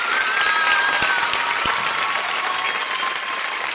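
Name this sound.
audience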